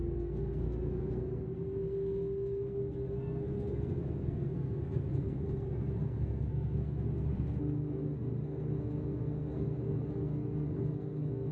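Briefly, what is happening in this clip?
Road vehicle driving at speed, heard from inside: a steady engine drone over tyre and road rumble.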